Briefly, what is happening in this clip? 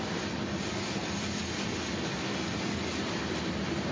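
Canadian Pacific freight locomotive's air horn sounding in four long blasts, the first three almost back to back and the last after the locomotive has gone by. Under the horn, the locomotive and a long string of covered hopper cars rumble and clatter steadily past on the rails.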